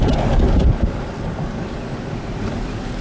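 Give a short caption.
Road noise and a steady engine drone inside a moving car.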